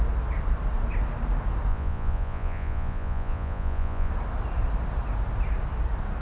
Utena, Lithuania, testing the sirens
testing the public warning and information system
19 October, ~12:00